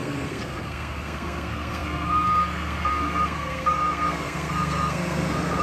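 Doosan DX170W-5 wheeled excavator's diesel engine running steadily, with its reversing alarm starting about two seconds in: a regular series of single-pitch beeps, a little over one per second, as the machine moves.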